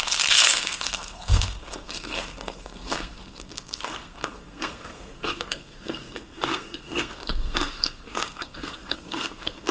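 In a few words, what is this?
tortilla chewing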